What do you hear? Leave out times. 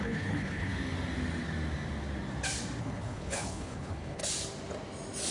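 Sydney Trains H-set (Oscar) electric train at a standstill.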